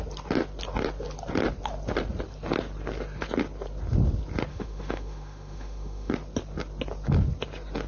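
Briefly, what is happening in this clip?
Close-miked biting and chewing of lumps of white chalk coated in cocoa sauce.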